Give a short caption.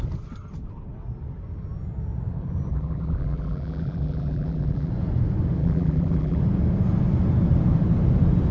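Tesla Model S Plaid at full acceleration down a drag strip, heard from inside the cabin: a thin electric-motor whine climbs in pitch while road and wind noise swell into a steady loud rush.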